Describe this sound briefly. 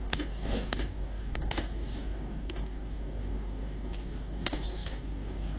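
Wood campfire crackling, with irregular sharp pops and snaps.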